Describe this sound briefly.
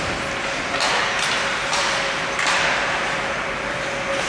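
Ice hockey play.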